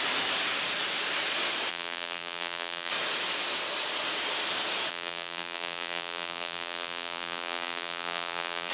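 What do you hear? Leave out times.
Methane-oxygen flame-cutting torch on a Zinser CNC 2030 gantry cutter, burning through 35 mm thick steel plate: a steady, even hiss of the gas and cutting-oxygen jet.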